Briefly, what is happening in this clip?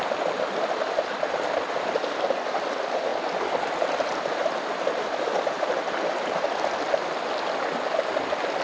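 Shallow rocky forest stream flowing over stones: a steady, even rush of water.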